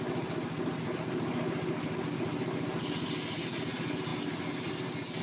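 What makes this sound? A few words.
road roller engine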